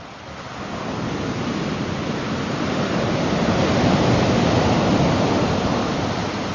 Island - Atmospere of mystical beach
Iceland